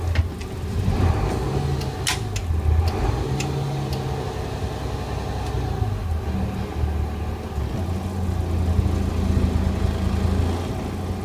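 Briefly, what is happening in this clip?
Three short high warning beeps from the bus dash with the engine off.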